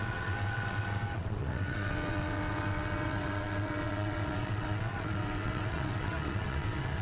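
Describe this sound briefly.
Jaguar XJS racing V12 engine, heard from inside the cockpit, accelerating hard with the revs climbing through the gears.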